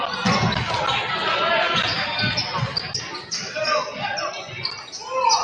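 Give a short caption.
A basketball being dribbled on a hardwood gym floor, with sneakers squeaking as players run, over crowd voices echoing in a large gym.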